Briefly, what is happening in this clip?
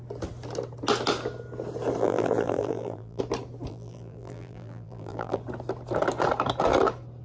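Hard plastic toys being handled and pushed together: a rattling, scraping clatter in several bursts.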